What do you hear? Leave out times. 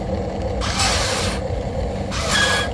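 Huina RC excavator's geared electric motors whirring with a ratchet-like rattle.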